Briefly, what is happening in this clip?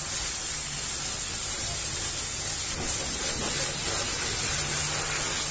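High-pressure washer wand spraying a water jet onto a truck's diesel engine and exhaust pipework: a steady, high hiss.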